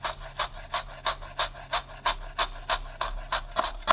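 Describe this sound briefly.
Knife thinly slicing a lemongrass stalk on a bias.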